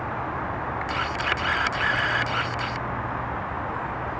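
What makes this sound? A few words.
branches rustling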